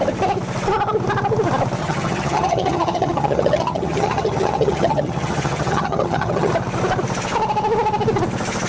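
Cystic fibrosis airway-clearance vest (high-frequency chest wall oscillation 'beating vest') running: a loud, steady, very fast pulsing drone from its air-pulse generator.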